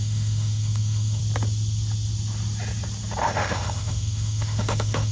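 A small cardboard box being opened by hand: a few light clicks and a brief rustle of cardboard and packing about three seconds in, over a steady low hum.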